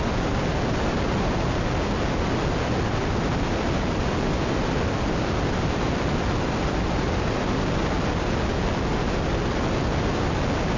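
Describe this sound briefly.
Steady static hiss from an analog FPV video receiver picking up no signal, the sound of a lost video link.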